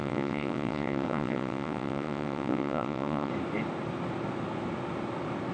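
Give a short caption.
Steady running noise heard from inside a 485 series electric train's passenger car in motion, a constant rumble with a faint steady hum, with brief snatches of a voice over it.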